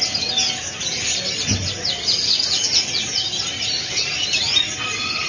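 Many caged domestic canaries chirping and trilling at once: a busy chatter of quick, high notes that overlap throughout. A brief low bump comes about one and a half seconds in.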